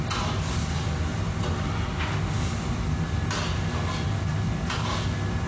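Commercial wok range running with a steady low roar from the burner and extractor hood, while a metal ladle stirs and scrapes the wok, making a short sizzling scrape about once a second.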